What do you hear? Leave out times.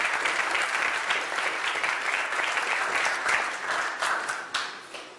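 Audience applauding, many people clapping at once.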